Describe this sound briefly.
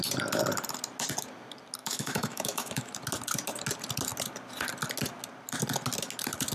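Typing on a computer keyboard: fast, irregular key clicks in bursts, broken by short pauses.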